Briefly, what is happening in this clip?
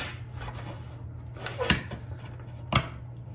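A new Witch's Tarot deck being shuffled by hand.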